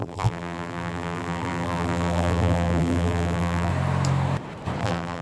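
Motor vehicle engine running with road traffic noise: a steady low hum that swells toward the middle and cuts off suddenly about four seconds in.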